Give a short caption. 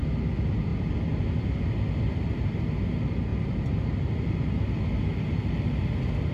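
Steady cabin noise of an airliner descending on approach: engine noise and rushing air, strongest low down, with a faint steady whine above it.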